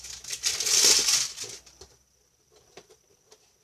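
Cardboard and paper packaging rustling and crinkling as it is handled and pulled open, loudest about a second in and fading out before the two-second mark, then a few light clicks.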